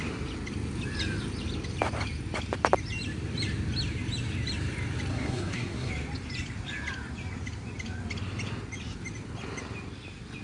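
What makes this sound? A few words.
birds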